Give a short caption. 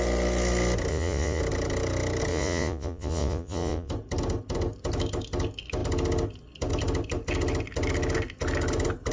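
The vibratory pump of a Gaggiuino-modded Gaggia Classic Evo Pro is buzzing as it brews an espresso shot.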